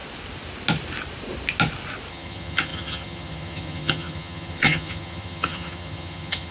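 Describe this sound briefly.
Clear slime being squeezed and kneaded by hand in a glass bowl, making faint wet clicks and pops.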